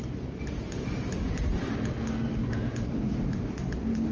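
A run of light, sharp clicks at irregular intervals, about four or five a second, over a low rumble.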